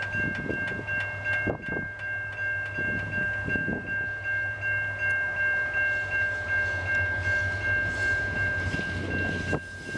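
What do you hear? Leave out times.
VIA Rail F40 diesel locomotive approaching and passing close by under power.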